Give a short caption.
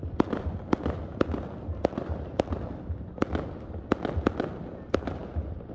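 Fireworks display going off.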